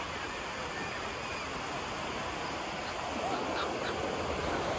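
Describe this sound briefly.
Busy seaside beach ambience: a steady wash of surf and wind with distant voices of beachgoers and a few gull calls.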